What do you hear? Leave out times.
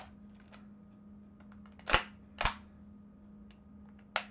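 Sharp metallic clacks from a KWC Mini UZI CO2 BB submachine gun being handled and loaded: four loud clacks and a few lighter clicks, two of the loud ones close together.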